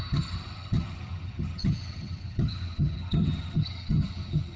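Basketball dribbled on a hardwood gym floor: about ten dull thumps, coming faster in the second half.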